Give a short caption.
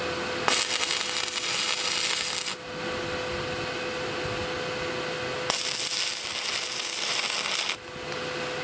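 Stick (MMA) arc welder striking and holding short arcs to lay tack welds on steel angle iron.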